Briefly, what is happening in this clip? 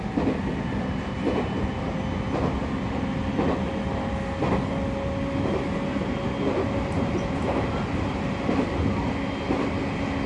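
Interior running sound of a JR East 701 series electric train, heard inside its motor car.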